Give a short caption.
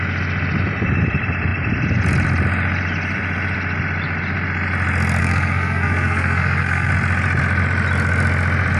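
Powertrac 439 Plus diesel tractor engine running steadily under load while driving a rotavator through a field, heard from some distance.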